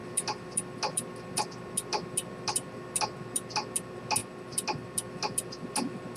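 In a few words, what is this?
pocket watch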